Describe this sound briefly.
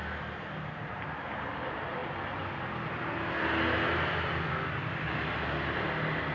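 Road vehicles passing by, their engine noise swelling and fading several times.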